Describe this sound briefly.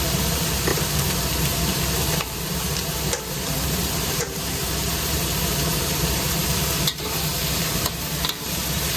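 A metal spatula scrapes and stirs chicken and petai beans around a large wok, with scattered clicks against the pan. The sauce sizzles steadily over a low hum underneath.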